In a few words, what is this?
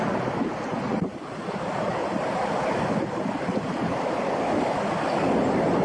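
ocean waves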